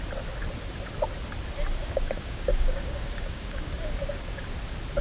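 Wooden paddles dipping and knocking lightly against a small wooden canoe: a few soft, scattered knocks and small water sounds over a low rumble.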